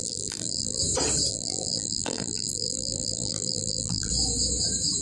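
Crickets chirring steadily in a high, continuous pulsing trill, with a few light clicks, the sharpest about a second and two seconds in.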